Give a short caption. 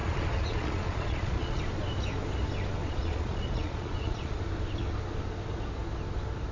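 Distant diesel locomotive idling with a steady low hum, under repeated high chirping calls.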